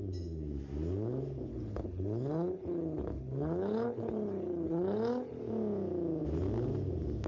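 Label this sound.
car engine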